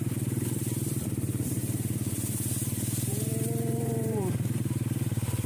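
Small motorcycle engine running steadily, with a fast, even firing pulse. About three seconds in, a person's voice holds one drawn-out note for about a second.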